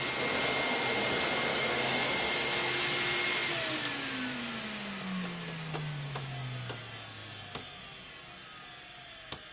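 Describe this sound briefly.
National Capsule vintage bagless canister vacuum cleaner switched on, its motor whining up to speed on its high setting and running steadily with a rushing airflow as the carpet nozzle is pushed over plush pile carpet.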